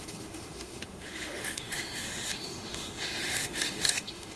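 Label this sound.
knife carving wood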